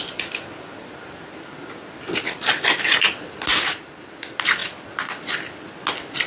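Slime being worked by hand: faint sticky clicks and crackles as pieces of slime are pressed, stretched and pulled apart, with one sharper snap a little past the middle.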